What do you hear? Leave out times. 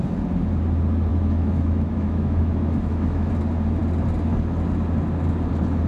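Car cabin noise while driving: engine and tyre noise on the road.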